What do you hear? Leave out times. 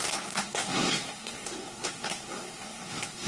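Young Siberian cat pawing and scrabbling at a plastic laundry basket on a tiled floor: faint scratching, clicking and rustling.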